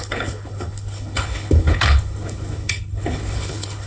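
Two dull thumps about a third of a second apart near the middle, amid light clicks and handling rustles, as the shower riser rail is pushed into its wall bracket.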